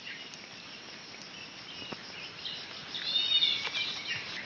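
Insects chirping steadily in a high, fast pulsing trill, about eight pulses a second.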